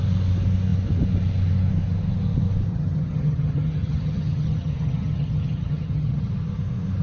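Kubota DC70 combine harvester's diesel engine running steadily at a distance while it harvests rice: a constant low drone with a faint steady whine above it.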